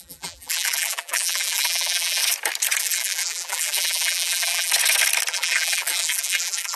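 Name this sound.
ratchet wrench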